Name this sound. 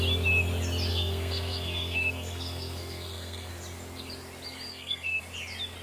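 birdsong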